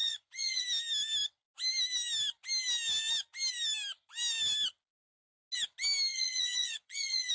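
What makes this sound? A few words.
animal squeak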